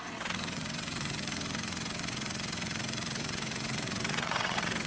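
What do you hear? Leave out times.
Small 1.5-litre car engine held at raised revs, its exhaust blowing steadily out of the tailpipe.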